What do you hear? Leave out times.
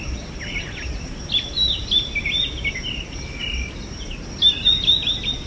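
Impala alarm calls.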